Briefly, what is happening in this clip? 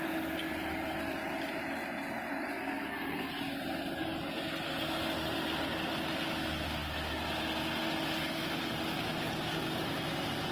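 Kubota DC-35 rice combine harvester at work, its diesel engine and cutting and threshing machinery running steadily under load as it harvests rice. The pitch of the running wavers slightly.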